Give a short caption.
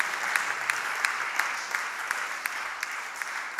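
Audience applauding.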